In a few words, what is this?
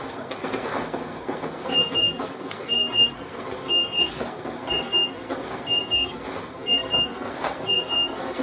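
microwave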